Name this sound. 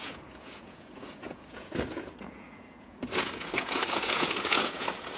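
rustling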